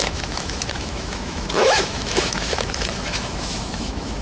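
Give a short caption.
Handling noise on a close-worn camera microphone.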